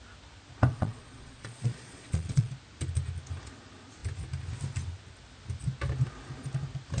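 Typing on a computer keyboard: a few single keystrokes, then three short runs of rapid key clicks as words are typed.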